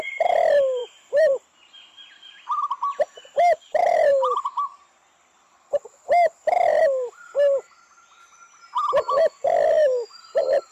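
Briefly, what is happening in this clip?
Mixed calls of spotted doves, red collared doves and zebra doves: repeated phrases of low cooing, the loudest sounds, with higher chirping and trilling notes between them and short pauses.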